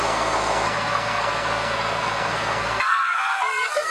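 Fire-engine pump running with a steady low drone under the loud hiss of a foam jet spraying from an air-foam nozzle. It cuts off abruptly about three seconds in, giving way to children's high-pitched voices.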